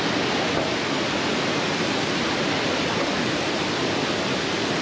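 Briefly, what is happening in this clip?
A waterfall's water rushing, a steady, unchanging hiss-like noise.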